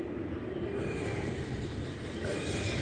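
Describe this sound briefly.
Double-stack intermodal freight train passing close by: steady rumble and rattle of steel wheels on rail as the loaded well cars roll past. Thin, high wheel squeals come and go.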